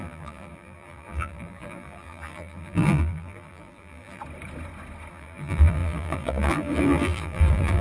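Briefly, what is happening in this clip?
Water and wind noise aboard a wooden Thistle sailing dinghy under way.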